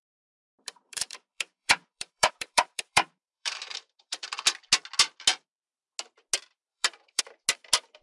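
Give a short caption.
Small magnetic balls snapping together in sharp clicks, coming in quick clusters, with stretches of a softer rattle between them as the balls shift against each other.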